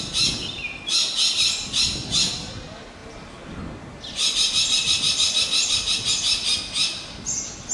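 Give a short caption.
Harsh, rapid chattering bird calls in repeated short bursts.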